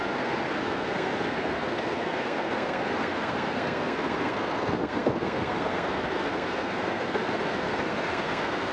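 Steady roar of Niagara's Bridal Veil Falls pounding onto the rocks at its base, a dense unbroken rush of crashing water.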